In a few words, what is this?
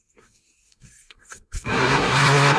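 starter motor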